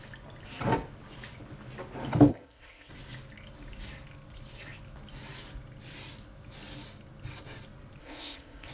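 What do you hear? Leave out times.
Hand rubbing and wiping ink across a photogravure copper plate in soft, repeated strokes.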